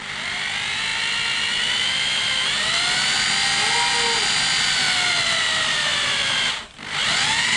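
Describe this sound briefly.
Corded electric hand drill boring into wood.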